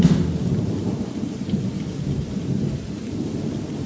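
Thunderstorm: a sharp crack of thunder just after the start, then a long, low rolling rumble with rain.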